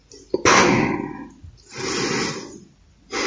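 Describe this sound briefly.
A man breathing close to the microphone.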